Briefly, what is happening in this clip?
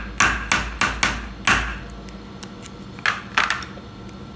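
A mallet tapping a steel socket held over a ball bearing, driving the bearing onto the rotor shaft of a brushless DC fan motor.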